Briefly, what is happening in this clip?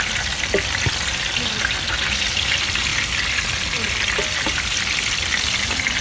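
Eggplant slices sizzling and crackling steadily as they fry in oil in an electric skillet, with a few light clicks of a utensil turning them.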